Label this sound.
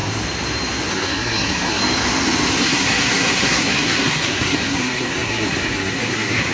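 passenger train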